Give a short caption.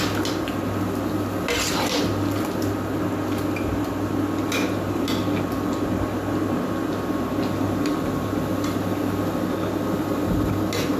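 Metal spatula stirring chicken and potato curry in a metal kadai, scraping and clinking against the pan about a dozen times at uneven intervals, over a steady low hum.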